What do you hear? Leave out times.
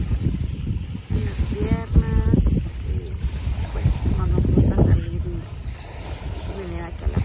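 Wind buffeting the phone's microphone in uneven gusts, a loud rumbling roar, with a voice speaking in short snatches now and then.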